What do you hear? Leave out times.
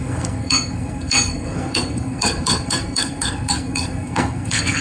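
Metal fork clinking and scraping against a ceramic bowl as yogurt raita is stirred.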